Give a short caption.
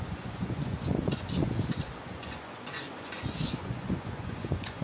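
Metal fork clinking and scraping against a steel plate of noodles, in short irregular clicks, with close-up chewing in between.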